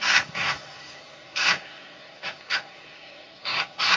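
Commodore Colt's 5.25-inch floppy drive reading the boot disk: about eight short mechanical bursts at uneven intervals as the head seeks, over a faint steady hum. The PC is booting DOS from the floppy because its hard disk is not found.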